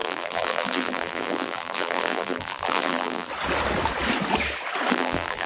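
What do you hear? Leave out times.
Someone wading along a shallow, sandy creek: irregular water splashing and sloshing around the legs with each step.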